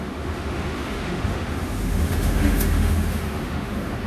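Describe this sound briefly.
Low rumble like thunder, swelling a few times, from the building's very heavy storm doors.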